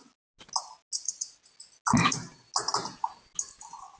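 Computer keyboard typing: a run of faint, irregular key clicks, with one heavier key thump about two seconds in.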